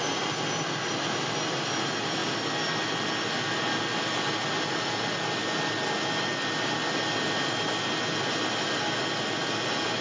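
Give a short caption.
Single-engine floatplane's engine and propeller running steadily, heard loud from inside the cabin.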